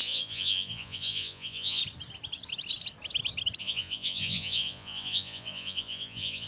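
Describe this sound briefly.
European goldfinch singing: a fast, unbroken stream of high twittering chirps and trills.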